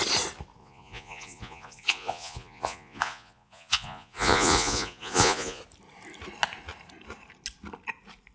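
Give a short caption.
Close-miked eating of jjajangmyeon.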